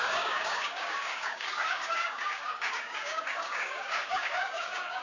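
Live theatre audience laughing and applauding loudly, the outburst easing a little toward the end.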